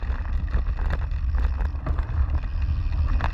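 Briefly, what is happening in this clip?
Wind rumbling on the camera microphone over the noise of a YT Capra AL enduro mountain bike riding fast down a dirt trail: tyres on dirt with frequent short knocks and rattles of the bike over bumps.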